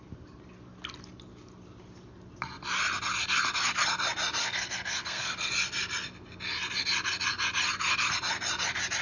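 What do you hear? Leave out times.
A flat white plate rubbed back and forth on the wet face of a Wakasa awasedo Japanese natural sharpening stone: a steady, gritty stone-on-stone scraping in fast strokes.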